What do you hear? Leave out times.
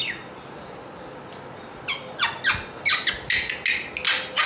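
A young African grey parrot calling in short bursts: whistles that slide down and up in pitch, squawks and clicks.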